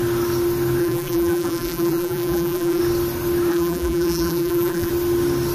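A steady, faint hum held at one pitch, over faint room noise.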